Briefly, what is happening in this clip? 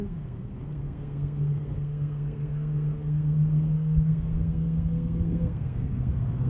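A vehicle engine revs up.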